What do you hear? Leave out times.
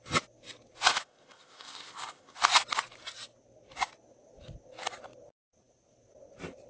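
Hands handling small plastic boxes and a plastic tub of slime: irregular sharp clicks, taps and crackles of plastic and sticky slime. Two brief silent gaps break it up.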